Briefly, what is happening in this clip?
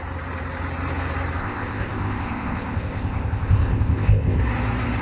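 Ford 6.9L V8 diesel with a Banks Sidewinder turbo idling steadily after being started. It is heard from inside the cab.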